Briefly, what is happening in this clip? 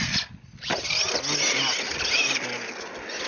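Radio-controlled monster truck's motor whining as it drives over a dirt track, rising and falling in pitch with the throttle.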